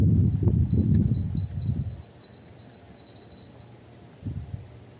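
Crickets chirring steadily at a high pitch. For the first two seconds a louder low rumble with a sharp knock covers them, then they are heard alone.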